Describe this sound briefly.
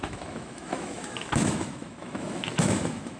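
Aerial fireworks display.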